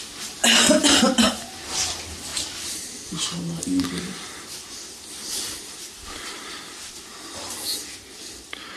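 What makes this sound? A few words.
cough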